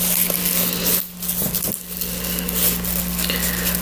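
Thin plastic trash-bag sheet of a homemade kite rustling and crinkling irregularly as it is handled and turned over, with a faint steady hum underneath.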